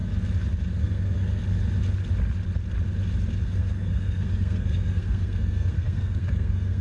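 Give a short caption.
BMW R 1200 GS motorcycle's boxer-twin engine running at a steady speed, heard from on board the bike.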